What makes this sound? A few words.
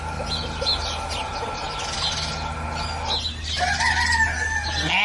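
sheep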